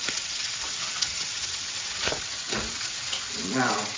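Shrimp fried rice sizzling steadily in a nonstick skillet on a gas burner, with a few faint taps.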